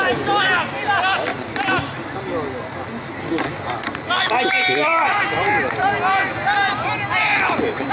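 Several voices shouting and calling out across a football oval, rising to a burst of shouting about halfway through. A few sharp knocks are scattered among the calls.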